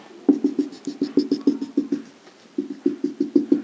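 Dry-erase marker drawing a dashed line on a whiteboard: quick short strokes, each a brief squeaky tap, about seven a second, in two runs with a short pause about two seconds in.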